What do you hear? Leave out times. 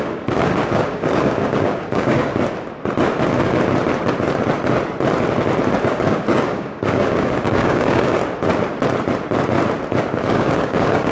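Daytime fireworks display.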